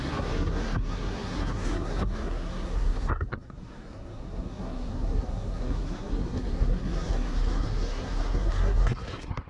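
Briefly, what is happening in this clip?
Sea waves washing, with wind buffeting the microphone.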